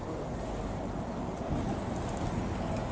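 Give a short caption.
Diesel city buses moving through a terminus.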